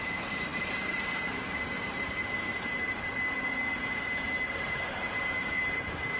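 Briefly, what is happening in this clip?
CAF Urbos 100 tram running along the rails, its noise building as it approaches, with a run of clicks from the wheels on the track.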